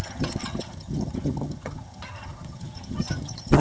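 Team of Belgian draft horses walking in snow: irregular muffled hoof steps with harness chains and hardware clinking. Just before the end a sudden loud rush of wind on the microphone comes in.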